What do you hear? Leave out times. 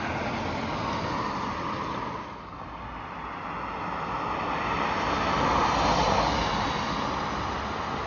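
Road traffic passing close by: trucks and cars going by one after another, their engine and tyre noise swelling and fading.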